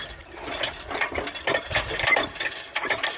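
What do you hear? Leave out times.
Metal clicking and rattling on a homemade crane as it is worked.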